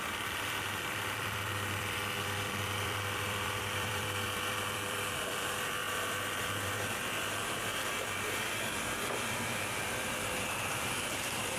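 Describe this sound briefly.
HO-scale BR 78 tank locomotive model running on track under analog control: a steady whirr of the small electric motor, gearing and wheels on the rails.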